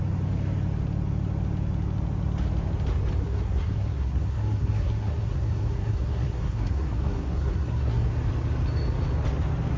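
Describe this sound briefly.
The 1973 Dodge Dart Swinger's 318 V8 with dual exhaust running as the car drives along, heard from inside the cabin together with road noise. The engine note shifts in pitch a few times.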